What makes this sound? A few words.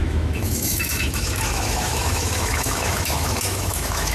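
frying eggs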